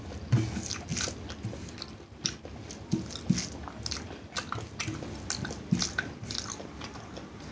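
Close-up eating sounds of rice and goat head curry eaten by hand: irregular wet mouth smacks and chewing clicks, a few sharper ones standing out.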